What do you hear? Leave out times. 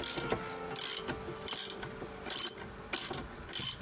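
Ratchet wrench on a 15 mm socket winding out the brake caliper carrier bolts at the back of a Ford Mondeo's front hub.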